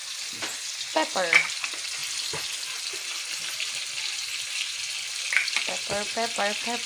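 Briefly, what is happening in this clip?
Butter, onion and garlic frying in a wok over a gas burner: a steady sizzling hiss.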